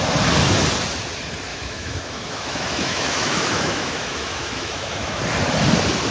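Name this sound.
ocean waves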